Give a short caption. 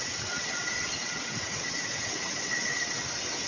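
Bandsaw mill running and sawing sengon timber into boards: a steady high hiss with a constant whine from the blade.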